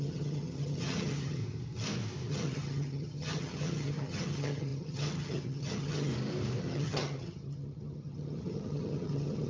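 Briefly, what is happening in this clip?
Carbureted LS V8 running on a Daytona Sensors Smart Spark LS ignition while its idle is being set.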